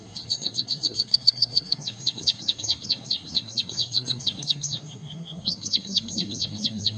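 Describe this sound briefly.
White-headed munia singing.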